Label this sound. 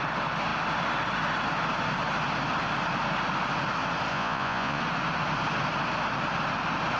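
jet engine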